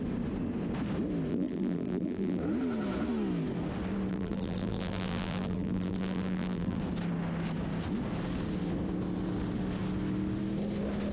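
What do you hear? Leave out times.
Yamaha sport bike engine running at highway speed, heard from the rider's seat over road and wind noise.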